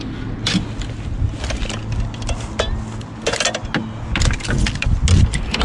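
Scattered clicks, taps and knocks of a small, just-landed pickerel being unhooked over an aluminum canoe floor, with the fish and tackle knocking against the metal hull. The knocks grow thicker and louder over the last two or three seconds.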